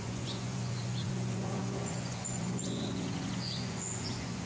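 A steady low mechanical hum made of several even tones, with faint, short, high bird chirps here and there.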